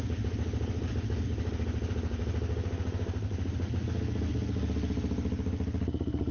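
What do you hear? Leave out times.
Can-Am DS 450 quad's single-cylinder four-stroke engine running steadily.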